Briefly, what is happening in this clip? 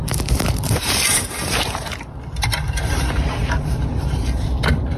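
Scrapes and sharp knocks of a phone camera being handled, over a low rumble on its microphone.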